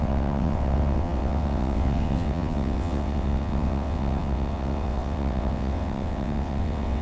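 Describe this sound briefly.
Propane-fuelled Toyota forklift engine running steadily with a low, even hum.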